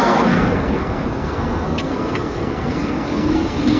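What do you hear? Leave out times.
Road traffic noise.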